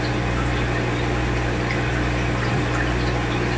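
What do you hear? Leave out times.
Aquarium air bubbles burbling steadily in the tank water, over a steady low hum.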